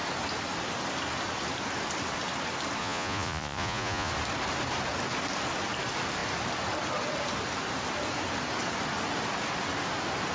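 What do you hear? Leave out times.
Steady rain drumming on a ward's leaking roofing sheets, a dense even hiss with scattered drips.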